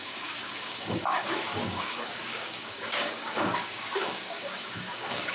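Shower running into a bathtub, a steady hiss of spraying water. Two brief louder sounds stand out over it, about a second in and about three seconds in.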